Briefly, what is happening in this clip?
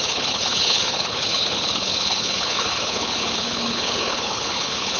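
Homemade engine-driven circular sawmill ripping a log lengthwise into a plank, the blade running steadily through the wood over the engine noise.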